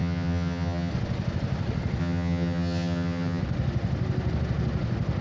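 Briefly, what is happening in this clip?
City road traffic: cars and engines running in slow traffic, a steady low rumble.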